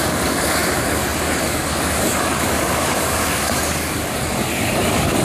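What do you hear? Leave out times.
Ocean surf breaking and washing up a sandy beach.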